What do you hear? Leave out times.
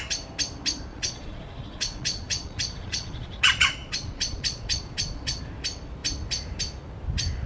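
A bird calling.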